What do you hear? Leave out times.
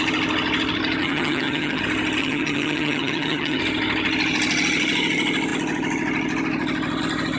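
Aprilia RSV4 1000's V4 engine idling steadily through an aftermarket Race Tech exhaust.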